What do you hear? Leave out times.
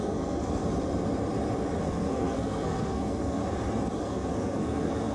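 Handheld gas torch burning with a steady hiss, heating a soldered copper pipe fitting to melt the solder and sweat the fitting off.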